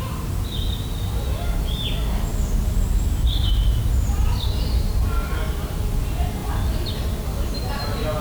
Soundscapes > Nature
Ambient garden sounds, children and plane passing, birdsong and bees
Ambient garden sounds in the south-east of England, April UK, 5pm, children and a plane passing, birdsong and bees
garden, ambient, woodland, ambience, insects, bees, aeroplane, nature, forest, plane, birds, field-recording, spring, airplane, birdsong, bird